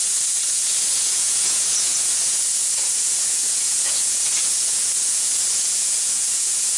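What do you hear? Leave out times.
Meat sizzling loudly in hot oil in a steel frying pan, a steady high hiss as it fries.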